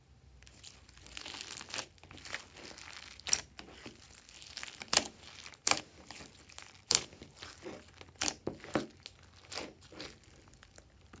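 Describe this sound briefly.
Glossy slime being squeezed, stretched and pressed by hand: an irregular run of sticky pops, clicks and crackles, with short pauses between handfuls.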